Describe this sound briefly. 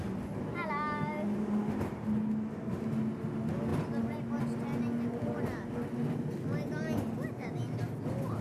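Double-decker electric tram running along its track, with a steady low hum from the motors, rattling of the car and frequent knocks from the wheels on the rails.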